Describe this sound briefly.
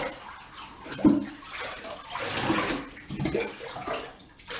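Water poured from a cup over a small dog standing in a shallow bathtub, splashing into the bathwater in a few separate pours.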